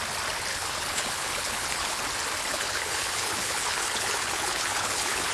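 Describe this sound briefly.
Shallow creek water running over rocks and pouring out of a culvert pipe outlet: a steady rushing splash.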